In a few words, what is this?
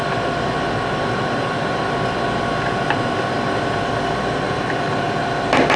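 kitchen machinery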